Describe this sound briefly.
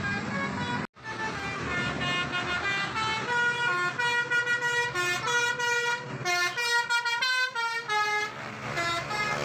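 Telolet horns on Indonesian tour buses, multi-tone air horns playing quick stepped tunes over the engine noise of the passing buses.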